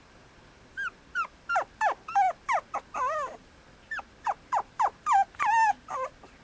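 Mame shiba puppy whining and yelping in a quick string of about a dozen short high cries, many of them falling in pitch.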